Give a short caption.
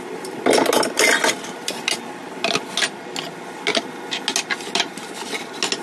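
Kitchen handling sounds: scattered clicks and knocks of a utensil and dishes and a knife on a wooden cutting board.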